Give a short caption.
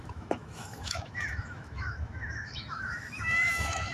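Wild birds chirping and calling over and over, the short calls coming thick and fast, over a low rumble.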